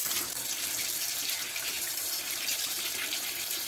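Kitchen tap running steadily, its stream splashing onto fish steaks on a plate in a stainless steel sink as the fish is rinsed by hand.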